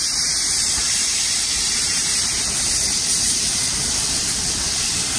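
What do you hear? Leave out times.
Jubilee class steam locomotive 45596 Bahamas pulling away with its train, giving off a loud, steady hiss of steam that slowly fades as it draws off.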